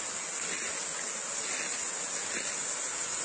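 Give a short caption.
A high-pressure jet of water spraying sideways through the air, a steady hissing rush.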